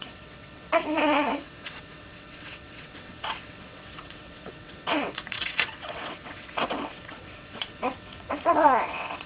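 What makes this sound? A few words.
baby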